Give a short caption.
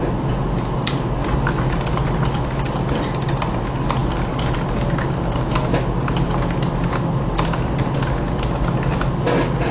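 Typing on a computer keyboard: irregular runs of keystrokes.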